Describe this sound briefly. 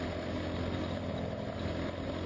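Junior sprint car engine running continuously, heard close up from a camera mounted on the car, its pitch rising and falling slowly as the throttle is worked around the dirt oval.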